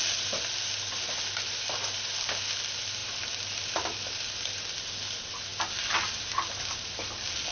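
Saltfish, okra and onions frying in a little oil in a stainless steel saucepan over low heat: a quiet, steady sizzle with a few sharp ticks scattered through it.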